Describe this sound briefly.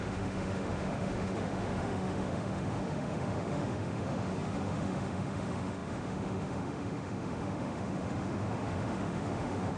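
Motorboat's outboard engine running steadily at speed, a constant hum under a rush of wind and water noise.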